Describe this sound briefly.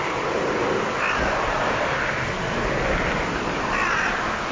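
Airbus A321 jet airliner climbing out after takeoff, its engine noise a steady distant rumble.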